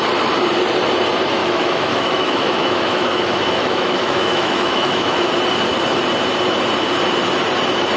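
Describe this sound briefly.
Fire tender's engine-driven fire pump running steadily, with a constant hum and a faint high whine.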